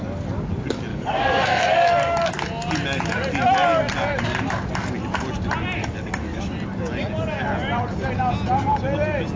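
Voices calling out and chattering around a baseball diamond in two stretches, starting about a second in and again near the end, over a steady low outdoor rumble.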